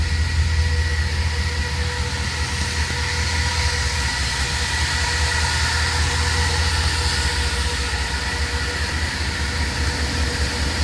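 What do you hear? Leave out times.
Parked emergency vehicle's engine idling.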